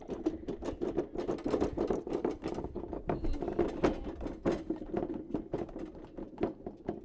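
A wooden bench with a person on it being pushed along paving stones: a continuous rattling rumble with many sharp clicks and knocks as it jolts over the joints.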